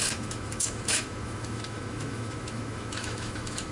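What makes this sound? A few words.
cable clips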